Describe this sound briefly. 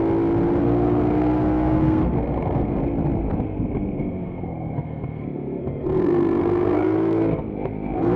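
WSK 125 motorcycle's single-cylinder two-stroke engine accelerating under load through the gears: its pitch climbs several times and drops back at each gear change.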